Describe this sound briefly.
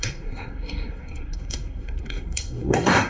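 Small metal parts clicking and clinking as a screwdriver works at the screw of a sewing-machine speed regulator's metal lever arm.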